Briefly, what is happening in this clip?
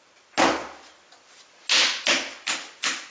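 Hands slapping a lump of white clay down onto a wooden bat fixed to a stopped potter's wheel. There is one heavy thump as the lump lands.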